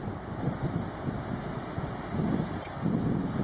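Wind buffeting the microphone in uneven gusts, over the wash of breaking surf.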